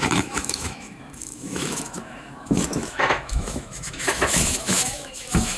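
Fabric rustling with a scatter of light clicks and scrapes as a folding camping chair backpack is handled, its straps and pockets being worked.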